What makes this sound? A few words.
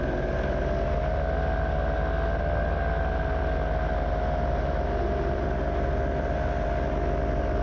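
paramotor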